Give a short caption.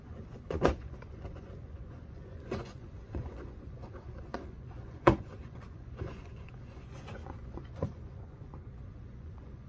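Cardboard box of granola bars being cut open with a small knife: scattered clicks, taps and scrapes of blade and cardboard at an uneven pace.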